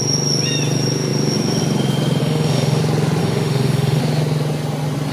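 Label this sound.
engine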